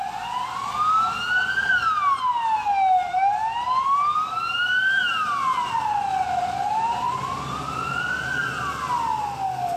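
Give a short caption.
Police and emergency-vehicle sirens.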